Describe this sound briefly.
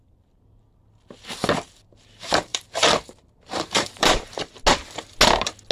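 Snowboard slapping and clacking on bare pavement during flatland tricks: a string of sharp knocks and thuds at irregular intervals.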